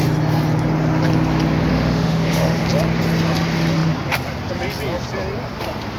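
A vehicle engine running at a steady speed with an even hum, cutting off about three and a half seconds in, under a background of people talking.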